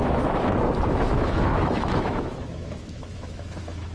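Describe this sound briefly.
Pickup truck driving on a dirt track.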